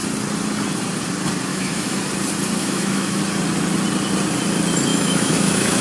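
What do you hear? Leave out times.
A motor vehicle's engine running nearby.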